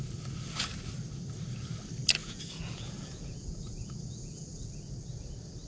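Spinning reel wound slowly on a lure retrieve, a low steady whir, with two sharp clicks about a second and two seconds in. Faint short chirping starts about halfway through.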